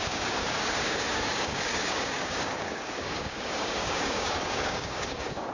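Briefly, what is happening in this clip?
Autorack cars of a freight train rolling past, their wheels clacking over the rail joints. Wind rumbles on the microphone underneath.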